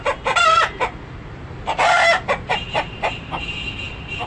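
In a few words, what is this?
chicken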